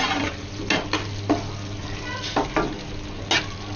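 Spatula stirring thick tomato-and-vegetable pav bhaji in a steel pan, knocking against the pan about five times, with the bhaji frying underneath. This is spice powder being mixed into the bhaji.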